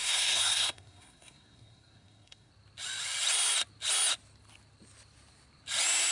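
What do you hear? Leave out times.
Cordless drill boring holes through a plastic bottle cap in short bursts.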